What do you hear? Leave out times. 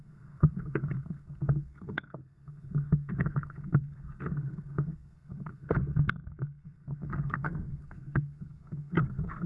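Water sloshing and slapping against a Hobie kayak's hull, with many short knocks and clatter from gear being handled on board, over a steady low hum.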